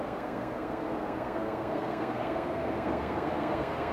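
A train running in the distance: a steady rumble with an even, low drone.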